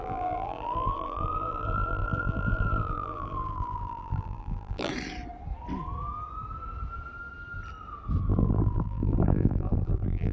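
Emergency vehicle siren wailing, its pitch rising and falling slowly in two long sweeps of about five seconds each, over a low rumble. There is a sharp click about halfway through.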